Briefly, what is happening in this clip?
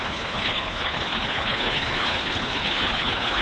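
Steam locomotive standing in steam: a steady rush.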